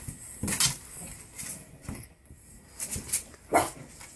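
Pug puppies making small whimpers and yips amid scattered short scuffs, with one louder short sound a little before the end.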